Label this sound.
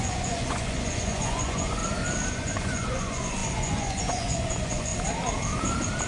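siren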